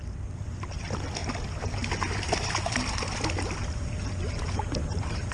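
Water lapping and trickling against a kayak, with scattered small clicks and splashes that slowly grow louder.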